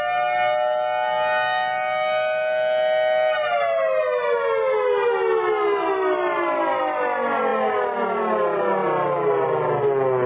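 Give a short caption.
3D-printed miniature Federal Signal Thunderbolt 1003 siren with its horn rotating.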